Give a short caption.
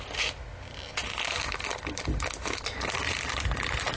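Crinkling and rustling of plastic, with small clicks and clinks of metal jewelry being handled and set down.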